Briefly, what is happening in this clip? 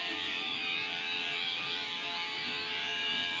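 Cordless electric hair clipper running steadily as it cuts short hair for a fade, an even motor hum.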